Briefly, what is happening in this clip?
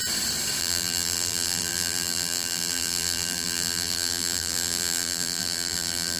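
Electric angle grinder with a cutting disc running with a steady high whine as it saws grooves into a brick.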